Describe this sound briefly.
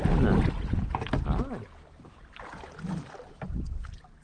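River water slapping and rippling against a drift boat's hull as it floats, with wind on the microphone.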